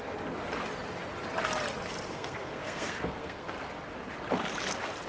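Water splashing and lapping around a wooden shikara as it is paddled across the lake, with sharper splashes about every second and a half and wind on the microphone.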